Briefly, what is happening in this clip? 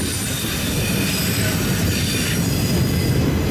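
Autorack freight cars rolling past at steady speed: a continuous rumble of wheels on rail, with short, high squeals from the wheels coming and going throughout.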